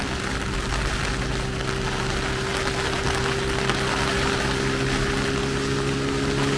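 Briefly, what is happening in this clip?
Steady rain hiss.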